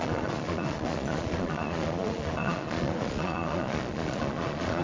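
Steam crane's engine working, a steady rhythmic chuffing with knocking strokes repeating several times a second.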